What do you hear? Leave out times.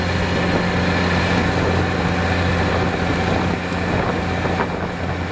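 A Yanmar 52-foot boat under way at speed: its diesel engine running with a steady low drone, under the rush and splash of water spraying along the hull and wind on the microphone.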